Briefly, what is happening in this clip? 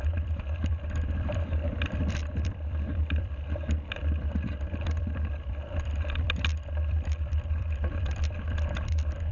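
Mountain bike rolling over snow, heard through a GoPro: a steady low rumble of wind buffeting and tyre noise.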